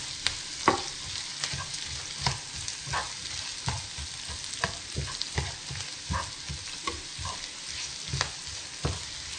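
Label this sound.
frying pan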